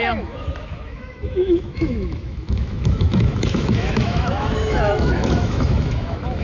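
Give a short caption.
A soccer ball being kicked and bouncing on a hardwood gym floor, with repeated short knocks and children's voices calling out, echoing in a large hall.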